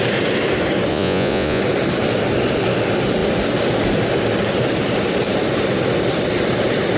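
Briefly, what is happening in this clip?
A small creek waterfall spilling over a low ledge: a steady rush of falling water.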